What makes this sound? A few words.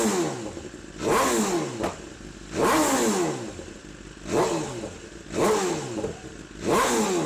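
motorcycle engine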